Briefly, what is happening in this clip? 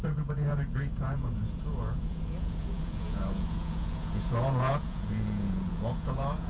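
Steady low drone of a coach's engine and road noise heard from inside the cabin as it drives along an expressway.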